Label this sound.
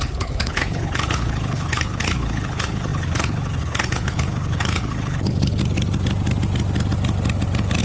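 lawn mower engine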